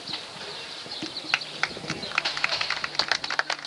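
A run of sharp clicks, scattered at first and coming faster and thicker over the last two seconds, over a low steady hum that starts about one and a half seconds in.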